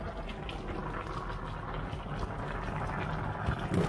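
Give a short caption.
Pot of pork soup (nilagang baboy) at a rolling boil, a steady bubbling with fine popping throughout.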